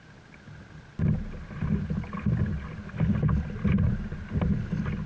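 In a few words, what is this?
kayak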